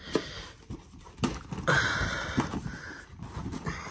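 Stiff 3D-printed plastic insert being worked down into a cardboard game box that it fits tightly: scattered light clicks and knocks, with a short rubbing scrape about two seconds in.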